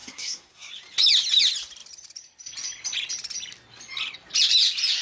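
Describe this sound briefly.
Many caged budgerigars and lovebirds chattering and squawking together in a dense, high twittering.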